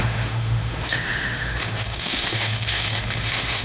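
Pink plastic bubble-wrap packaging crinkling and rustling as it is handled and opened to take out a small Bluetooth module, starting about a second in and densest midway through.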